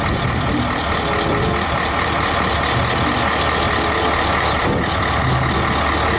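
Heavy three-axle dump truck's diesel engine running steadily with a low hum, driving the hydraulics as the tipper body is raised.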